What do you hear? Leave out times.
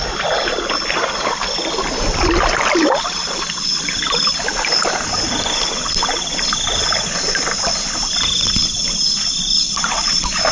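Shallow river water sloshing and splashing in irregular spells, as if stirred by wading, paddling or net handling, over insects chirping steadily in a fast pulsing rhythm.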